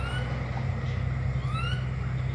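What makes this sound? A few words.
rifle shot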